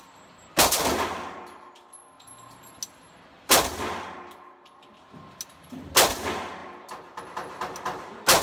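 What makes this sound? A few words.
pistol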